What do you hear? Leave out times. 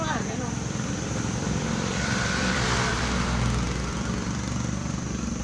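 Street traffic: motor vehicles pass one after another over a steady low engine rumble.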